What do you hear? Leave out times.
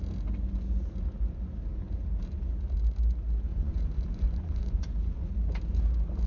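A vehicle driving on a gravel dirt road, heard from inside the cab: a steady deep rumble of engine and tyres on the gravel, with a few sharp clicks scattered through.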